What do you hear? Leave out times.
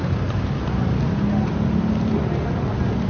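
Steady low hum and rumble of a city plaza.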